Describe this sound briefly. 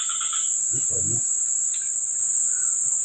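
Insects making one steady, high-pitched drone, with a few faint low sounds coming and going.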